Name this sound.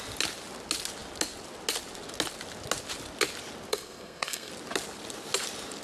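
tool on rock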